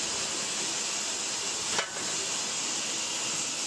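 Steady hiss of steam on the footplate of GWR 4300 2-6-0 steam locomotive No. 5322, with a single sharp knock about two seconds in.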